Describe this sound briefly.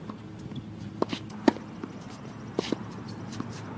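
Tennis rally.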